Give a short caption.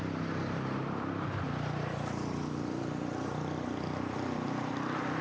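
Riding noise from an action camera on a moving bicycle: wind rumbling on the microphone over the steady sound of road traffic, with motor vehicles passing.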